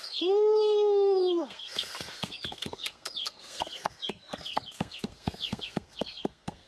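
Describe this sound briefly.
Domestic fowl calling.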